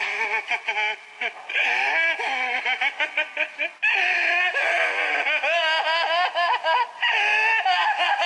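High-pitched laughter: a voice giggling and cackling in quick rising and falling pulses, with short breaks between bursts.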